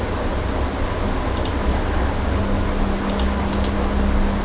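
Several faint computer mouse clicks, spaced irregularly, over a steady low electrical hum.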